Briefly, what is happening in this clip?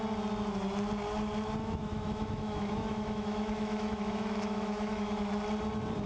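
Quanum Nova quadcopter's motors and propellers buzzing steadily, heard from on board.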